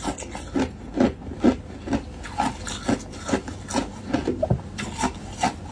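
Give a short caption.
Hard ice cubes being bitten off a frozen cluster and crunched between the teeth.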